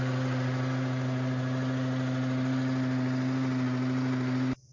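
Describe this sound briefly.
Electric mixer-grinder motor running at a steady pitch, blending watermelon pieces and milk in its plastic jar.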